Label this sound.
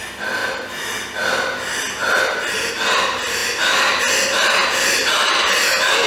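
breathing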